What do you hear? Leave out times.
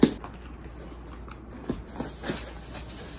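Plastic clothing packaging bags crinkling and rustling as garments are folded back into them, with a cardboard box being handled and set down. The sound comes as irregular knocks and clicks.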